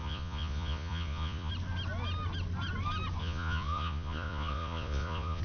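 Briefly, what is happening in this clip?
A flock of birds calling.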